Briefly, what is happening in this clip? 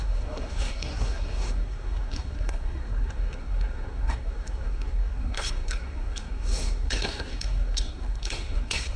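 Metal fork clinking and scraping on a stainless steel plate of noodles, with chewing between the clicks. A steady low hum runs underneath.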